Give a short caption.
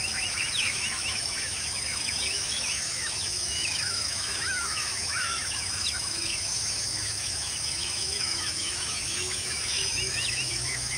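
Many birds chirping in short, quick calls over a steady high-pitched insect drone.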